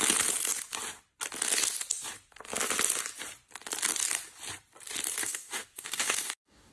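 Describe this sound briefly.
Hands squeezing, pressing and poking slime: runs of sticky crackles and pops, changing abruptly where one clip cuts to the next.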